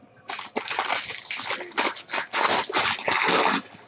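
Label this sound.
plastic wrapper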